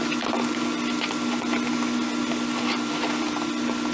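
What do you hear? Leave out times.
Small clicks and taps of tweezers and fingers handling the metal and plastic parts of a partly dismantled Canon PowerShot SX730 HS compact camera.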